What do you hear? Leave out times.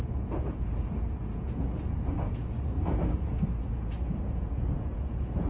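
Passenger train heard from inside the carriage: the steady low rumble of wheels and running gear on the track.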